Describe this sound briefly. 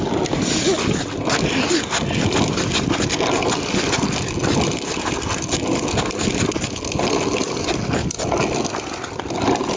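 Wheels of a child's plastic ride-on toy and inline skates rolling on rough asphalt: a continuous gritty rumble with many small clicks and scrapes, with children's voices mixed in.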